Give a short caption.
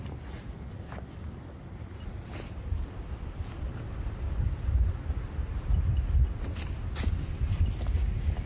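Footsteps through grass, with wind rumbling on the microphone and scattered light clicks.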